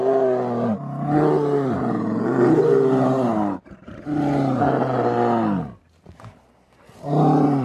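Brown bears calling: drawn-out, deep pitched calls that slide down in pitch, repeated in three bouts with short breaks about three and a half and five and a half seconds in.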